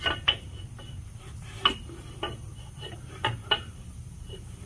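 A handful of light metallic clinks and taps, about seven at irregular intervals, each with a brief ring, as tools or parts are handled. A faint steady low hum runs underneath.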